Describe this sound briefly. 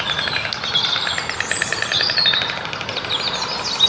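Small songbirds singing and chirping.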